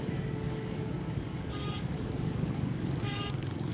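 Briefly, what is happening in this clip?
Steady engine and road noise of a moving vehicle in city traffic.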